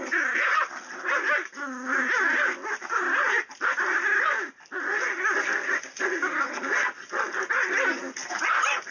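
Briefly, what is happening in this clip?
Yorkshire terriers, an adult and two puppies, yipping, whimpering and barking in play as they tug on a toy, in near-continuous bursts with short gaps.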